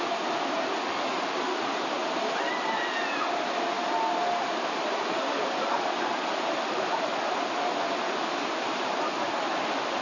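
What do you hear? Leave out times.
Steady, unbroken rush of white water cascading down tiers of rock ledges in a waterfall.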